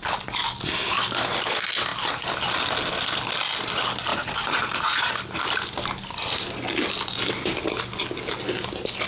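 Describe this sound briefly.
Close-miked chewing and crunching of crispy fried chicken and fries, with irregular bites and the crinkle of a paper fry carton being handled.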